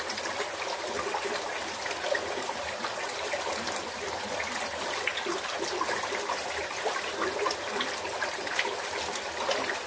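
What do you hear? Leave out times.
Small rocky creek babbling and trickling steadily.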